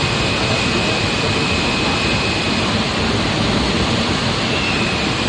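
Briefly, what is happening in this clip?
Steady rushing noise of glass-processing machinery running.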